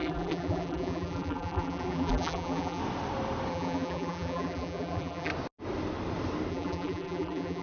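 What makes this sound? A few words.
car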